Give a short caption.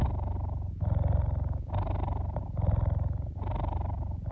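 Tabby domestic cat purring close up, a steady purr pulsing evenly with each breath in and out while it kneads.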